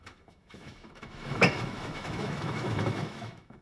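A heavy wooden furniture piece, part of an upcycled couch, knocks once and is then moved over a wooden plank floor, giving about two seconds of rough rolling and scraping noise that stops suddenly.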